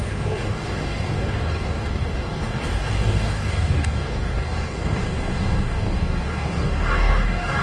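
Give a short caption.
Indistinct, low conversation among several people over a steady low rumble.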